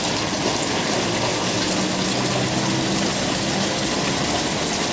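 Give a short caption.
Steady rain falling, heard as an even pattering hiss.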